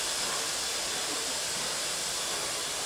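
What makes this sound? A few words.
steam locomotive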